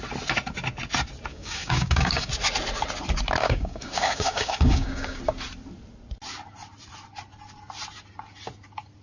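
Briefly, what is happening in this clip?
Plastic power-tool battery case and cell pack being handled and pressed together: an irregular run of clicks, knocks and scraping, with a few louder knocks.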